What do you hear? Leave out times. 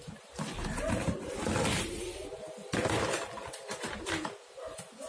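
Handwoven plastic-wire baskets and crumpled packing paper being handled, with rustling and light knocks. There are several louder bursts.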